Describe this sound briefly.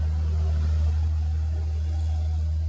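Low, steady drone of a large ship's diesel engines.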